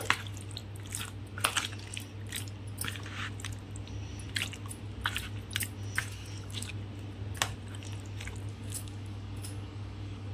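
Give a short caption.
A metal spoon stirring and turning raw chicken pieces in a thick yogurt marinade in a plastic bowl.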